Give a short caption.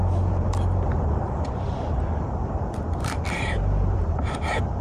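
Kitchen knife slicing green onion stalks on a wooden cutting board: scattered crisp cuts and taps at an uneven pace, some in quick pairs.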